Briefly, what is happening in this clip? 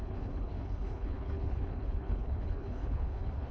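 Cabin noise of a Solaris Trollino 18 trolleybus with Škoda electric drive under way: a steady low rumble of tyres and road with a faint electric hum, and a few small rattles.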